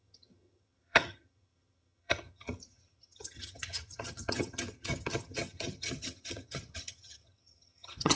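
Screwdriver working a screw out of a steam iron's white plastic housing. A few single clicks come first, then a quick run of small ticking clicks for about four seconds, and a louder clatter near the end.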